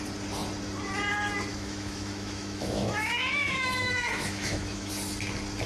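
Domestic cat yowling in annoyance while another animal nuzzles it: a short call about a second in, then a longer call around three seconds in that rises and then falls.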